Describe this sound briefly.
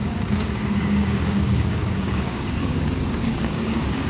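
Heavy rain falling steadily on wet pavement, with the low hum of a motor vehicle engine running underneath.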